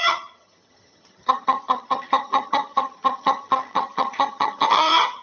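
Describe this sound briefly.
A hen clucking.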